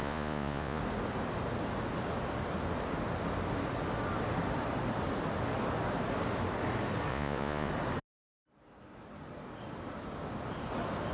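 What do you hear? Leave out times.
Steady outdoor traffic noise: a continuous even rumble of city vehicles.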